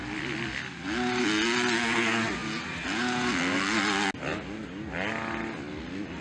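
Motocross bike engines revving hard as bikes race past, the pitch climbing and levelling off again and again as the riders shift up. The sound breaks off sharply for a moment about three and a half seconds in.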